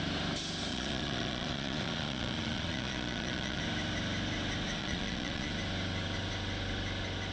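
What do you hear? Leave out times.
Military cargo truck's engine running steadily at low revs.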